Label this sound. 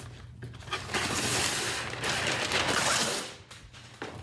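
paper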